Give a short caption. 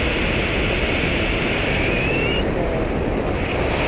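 Loud, steady wind rushing over the camera's microphone as the paraglider flies.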